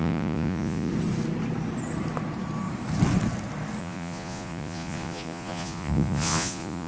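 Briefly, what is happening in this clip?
A vehicle passing by.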